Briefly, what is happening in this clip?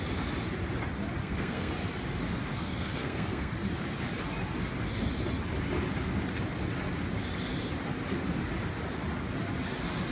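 Onion packing line running: a steady rumble and clatter of red onions tumbling over a roller conveyor and belts.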